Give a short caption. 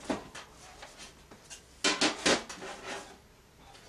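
Rustling and scraping as a camp stove is slid into its padded fabric carry bag and the bag is handled.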